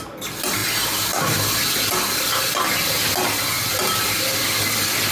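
A spatula stirs hot lemon pickle in a metal pan, scraping and knocking the pan about every two-thirds of a second over a steady sizzling hiss from the hot syrupy masala.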